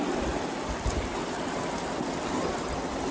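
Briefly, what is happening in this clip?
Electric motors and gearboxes of scale RC crawler trucks whining steadily as they drive through a shallow rocky river, over the sound of the flowing water.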